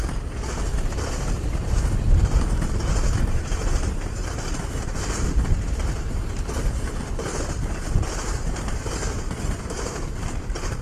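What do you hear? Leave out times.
Double-stack intermodal freight train passing at speed: a steady rumble of steel wheels on rail with a continuous run of clacks as the cars roll over the track.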